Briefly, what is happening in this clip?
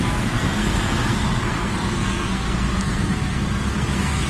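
A road vehicle passing by on the street.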